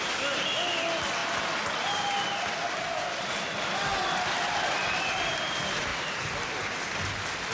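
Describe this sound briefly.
A live audience applauding and cheering.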